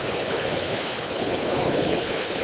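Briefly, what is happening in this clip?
Skis running down a groomed run.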